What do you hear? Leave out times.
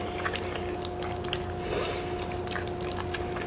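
A person chewing and slurping forkfuls of fettuccine alfredo, with many short wet mouth smacks, over a steady hum.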